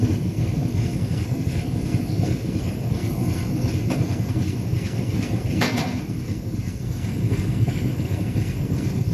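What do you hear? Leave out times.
Train running along the track, heard from on board.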